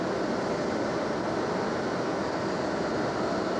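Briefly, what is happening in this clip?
Madrid Metro Serie 5000 train standing at an underground platform, its onboard equipment running with a steady hum and hiss that holds a few faint constant tones.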